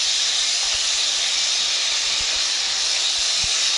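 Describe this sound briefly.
Cubed beef sizzling in hot oil in a pan, a steady hiss, with a few soft knocks as a spatula stirs the pieces.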